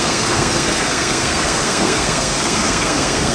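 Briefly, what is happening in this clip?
LNER Peppercorn A1 Pacific steam locomotive 60163 Tornado, a three-cylinder engine, running along, heard from inside its cab as a steady rumble and clatter.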